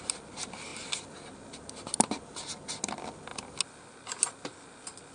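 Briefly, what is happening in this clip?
Plastic model aircraft being handled in the fingers: irregular light clicks, taps and short scratching rubs of plastic.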